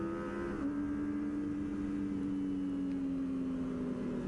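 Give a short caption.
Kawasaki ZX-25R's high-revving 250 cc inline-four engine running under way.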